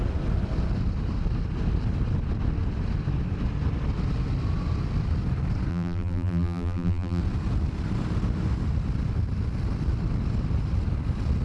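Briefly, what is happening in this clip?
Honda CBF1000 inline-four motorcycle riding at a steady road speed. Its engine note is largely buried under loud, steady wind rush on the bike-mounted camera's microphone.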